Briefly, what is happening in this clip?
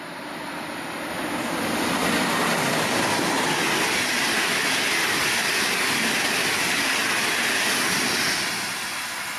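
A train passing at speed.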